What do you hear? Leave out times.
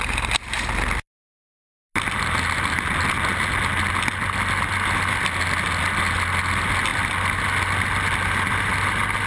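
Quad bike (ATV) engine running at speed, heard from a camera mounted on the bike, with a steady rush of wind and road noise.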